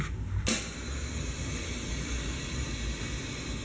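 Gummy-candy starch-moulding press: a sharp click about half a second in as the foot pedal is pressed, then a steady low hiss and hum as the plate of strawberry-shaped moulds descends and presses into the starch tray.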